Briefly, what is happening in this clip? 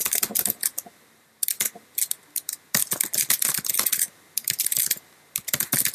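Typing on a computer keyboard: quick runs of key clicks with short pauses between them.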